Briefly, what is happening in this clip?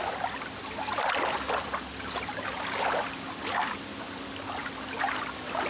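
Water lapping.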